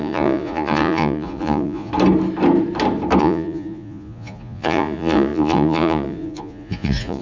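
Pliers clamping and twisting a plastic thermostatic radiator valve head on its metal valve body: a run of sharp clicks, creaks and rattles in two spells with a short lull midway. The head is seized on the valve.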